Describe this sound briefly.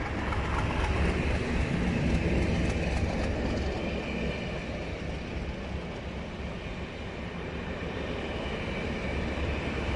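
Diesel-hauled test train passing with a deep engine rumble and wheels running on the rails.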